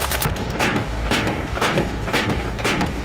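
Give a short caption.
Genesis Arms Gen 12 semi-automatic 12-gauge shotgun firing full-power loads, shot after shot.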